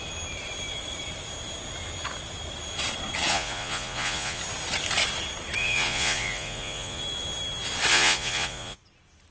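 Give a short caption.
Outdoor woodland ambience: a steady high insect drone with a few short bird chirps and some soft knocks.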